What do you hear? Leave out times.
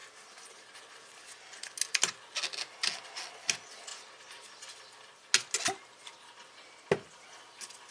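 Scattered clicks, taps and rubbing from gloved hands handling coolant hoses and their fittings in an engine bay.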